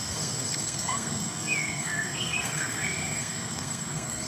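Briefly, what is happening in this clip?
Outdoor ambience.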